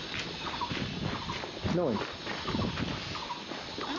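A brief exchange of speech over low outdoor background noise, with a man's short answer, "No," about two seconds in.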